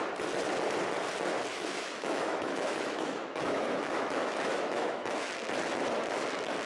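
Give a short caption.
Fireworks and firecrackers going off all around in a dense, almost unbroken barrage of bangs and crackling.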